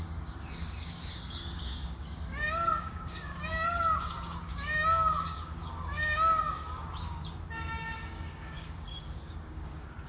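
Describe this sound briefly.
Birds calling and chirping.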